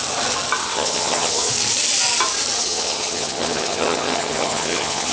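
Thick slices of pork belly sizzling steadily on a hot cast-iron pot-lid griddle (sotttukkeong), with a few faint clicks of metal tongs as the meat is moved.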